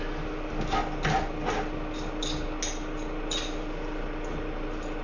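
Two forks scraping and clicking against a cutting board as cooked chicken breast is pulled apart into shreds, in irregular short strokes.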